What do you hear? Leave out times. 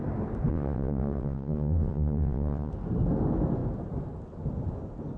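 Thunder rumbling over steady rain.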